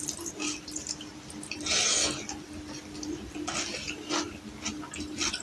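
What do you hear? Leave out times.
Close-miked hand-eating sounds: fingers squishing and mixing rice with dal on a plate, and wet chewing and lip smacks, made up of many small irregular clicks and squelches. A faint steady low hum sits underneath.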